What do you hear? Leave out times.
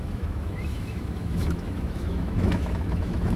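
Pickup truck driving slowly over a muddy, rutted dirt track, heard from inside the cab: a steady low engine and tyre rumble, with a few short knocks from the body and suspension.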